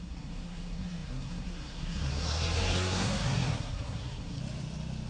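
A motorcycle passing close by on the street: its engine grows louder, is loudest about two and a half seconds in, and drops in pitch as it goes past, then fades as it rides away.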